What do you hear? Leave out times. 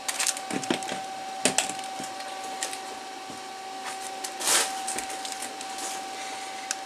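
Scattered clicks and knocks of things being handled on a workbench.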